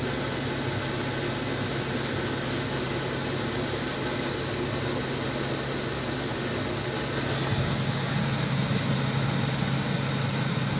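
Case IH JX100 Maxpro tractor's diesel engine idling steadily, heard from inside the cab while the baler is stopped for cleaning. The hum grows a little louder about seven and a half seconds in.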